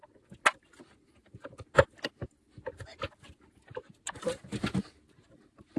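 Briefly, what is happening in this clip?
Handling noise: separate sharp clicks and knocks as glass tubes with copper end caps are pushed into their sockets on a wooden case.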